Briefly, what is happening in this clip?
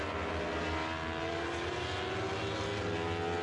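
Racing motorcycle engines, several at once, running at high revs on the circuit. Their pitch climbs and falls again and again as the bikes accelerate and slow, with the engine notes overlapping.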